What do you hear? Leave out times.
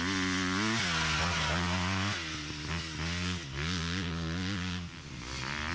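Dirt bike engines revving hard as race bikes pass one after another, the pitch climbing and dropping again and again with throttle and gear changes.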